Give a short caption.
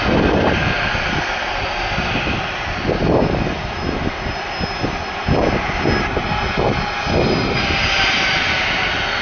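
Boeing 737-800's twin CFM56 jet engines running as the airliner rolls on the runway for takeoff.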